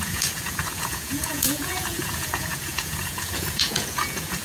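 Low steady hiss of a pot of dal cooking on the stove, broken by three sharp clicks about half a second, a second and a half and nearly four seconds in.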